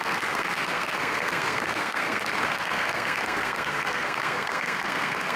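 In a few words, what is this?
applause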